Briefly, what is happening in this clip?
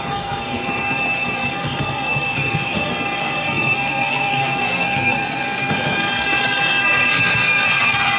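Atlas HO scale NJ Transit ALP-45DP model locomotive and multi-level cars running on the track: a steady high whine over a low mechanical rumble, growing louder as the train comes close.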